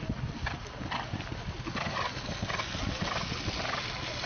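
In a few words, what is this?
horse hooves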